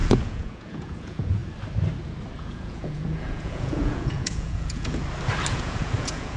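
Sounds aboard a small open boat: a low, steady rumble with a few sharp knocks and clicks while a climbing rope is handled, fading out at the end.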